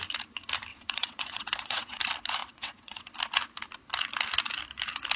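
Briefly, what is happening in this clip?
Plastic 2x2 Rubik's Cube being turned quickly by hand: rapid clicking and clacking of its layers, in quick runs with short pauses between them.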